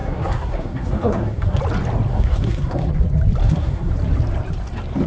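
Water sloshing and trickling against a small boat's hull, over a low, uneven rumble of wind on the microphone.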